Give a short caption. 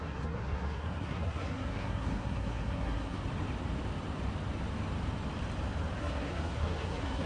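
Steady vehicle rumble with a constant hiss over it, unchanging throughout.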